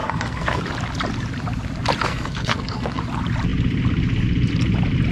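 Kayak paddle strokes, the blades splashing and dripping in the water, over a steady low rumble of wind on the microphone.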